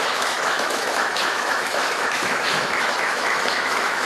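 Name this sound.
applause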